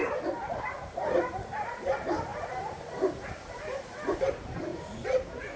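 Many kennelled dogs barking and yipping at once, the barks overlapping without a break.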